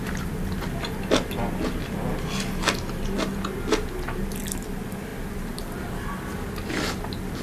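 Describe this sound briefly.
Close-miked chewing of a mouthful of stir-fried vegetables and noodles, with many small, sharp crunches and mouth clicks at an irregular pace.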